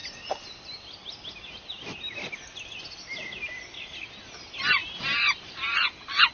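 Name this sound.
animal call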